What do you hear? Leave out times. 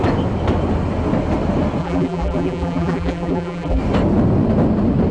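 Narrow-gauge heritage train carriage running along the track, heard from inside: a loud, steady rumble of wheels on rail with frequent irregular clicks and rattles from the wooden carriage.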